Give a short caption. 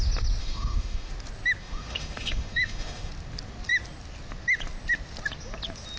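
Ospreys chirping at the nest during a feeding.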